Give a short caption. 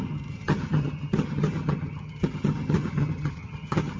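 Aerial fireworks display: a rapid string of shell bursts and sharp bangs, with whistling shells sliding down in pitch over them.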